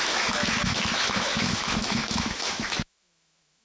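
Audience applauding, dying down, then cut off abruptly about three seconds in.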